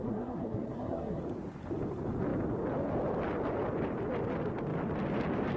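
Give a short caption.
Wind buffeting the camera's microphone.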